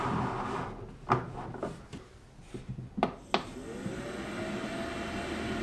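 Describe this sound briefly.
Eibos filament dryer being slid onto a wooden bench and its control buttons clicked.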